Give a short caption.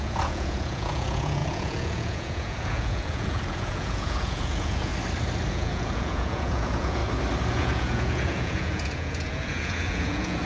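Diesel tractor engines running as a line of farm tractors, old and new, drives past one after another.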